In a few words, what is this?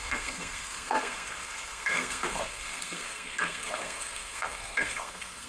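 stirring food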